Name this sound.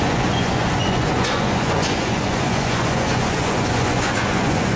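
background noise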